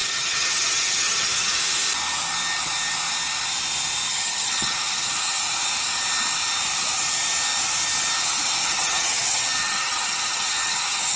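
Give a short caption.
Handheld hair dryer running steadily as it blows a dog's wet fur dry: an even rush of air with a thin, steady whine.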